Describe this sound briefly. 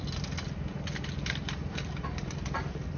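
Steady low rumble of a city street.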